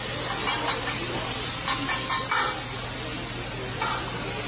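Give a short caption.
Food sizzling on a teppanyaki griddle, with irregular sharp clicks and scrapes of metal spatulas striking the steel plate. A steady low hum runs underneath.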